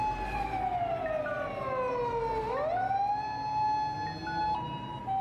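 Japanese ladder fire truck's wailing siren: the pitch holds high, slides slowly down for about two seconds, then rises quickly back up and holds, with a second siren tone coming in near the end.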